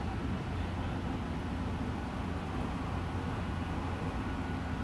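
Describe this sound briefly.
Tsukuba Express electric train running at speed, heard on board: a steady rumble of wheels on rail with a low hum.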